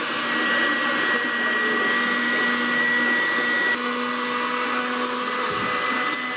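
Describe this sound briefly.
Homemade plastic-bottle vacuum cleaner running: a 12 V DC motor spinning a tin-lid fan, driven from a 20 V laptop charger, giving a steady whine.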